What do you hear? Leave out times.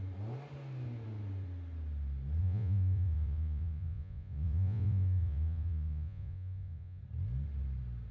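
A 1997 Mitsubishi Mirage's engine idles through a new Cherry Bomb Turbo muffler, loud and steady close to the tailpipe.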